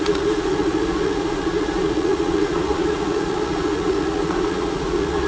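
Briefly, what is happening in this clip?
EN75 electric multiple unit, a Stadler FLIRT, standing at the platform with its onboard electrical equipment giving a steady hum in two close tones.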